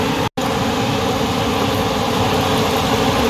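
Steady machine hum, broken by a moment of complete silence about half a second in.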